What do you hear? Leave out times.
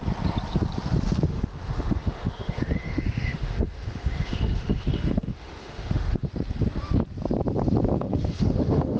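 Wind buffeting the microphone in uneven gusts, with a few faint short chirps over it.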